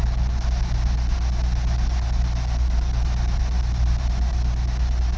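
Spirit box radio giving a steady hiss of static, with a low hum underneath.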